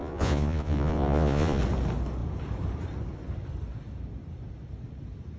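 Blast of a massive ammonium-nitrate explosion arriving: a sudden loud boom about half a second in, then a low rumble that fades away over the next few seconds.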